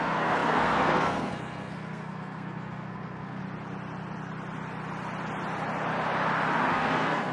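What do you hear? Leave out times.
Road traffic on a multi-lane street: cars passing close by one after another, each a swell and fade of tyre and engine noise.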